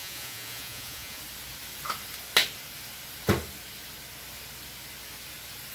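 Kitchen handling sounds at the stove: two sharp clicks about two and two and a half seconds in, then a heavier knock about three and a half seconds in, over a steady faint hiss.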